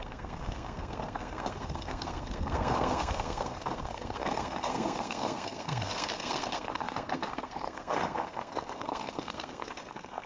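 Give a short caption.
Mountain bike descending a rocky, loose-stone singletrack: tyres crunching over stones while the bike rattles and clatters with constant small knocks over the bumps.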